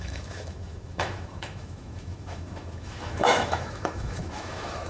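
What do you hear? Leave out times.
Metal kitchenware clinking and knocking as jus is strained from a pan through a sieve: a few short sharp knocks.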